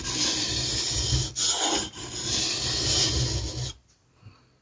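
Steel knife blade scraping back and forth across a water-soaked Parkside 2-in-1 combination whetstone: a steady grinding scrape with a couple of short breaks between strokes, stopping about four seconds in.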